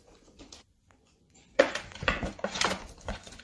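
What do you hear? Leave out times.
A kitten and an adult cat play-fighting on a cat tree: a rapid, irregular clatter of claws scrabbling and paws knocking against its posts and platforms.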